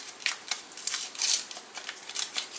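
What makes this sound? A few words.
wrapper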